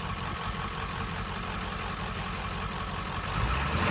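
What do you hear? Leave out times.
1994 Ford F-350's 7.3 PowerStroke V8 turbo diesel running with its muffler and tailpipe removed, exhausting through only the catalytic converter and about two feet of pipe.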